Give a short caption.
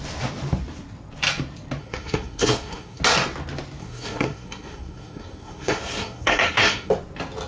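Metal trading-card tin being unwrapped and opened by hand: scattered clicks, knocks and scrapes of the tin, its wrapping and its lid, in irregular bursts with short pauses between.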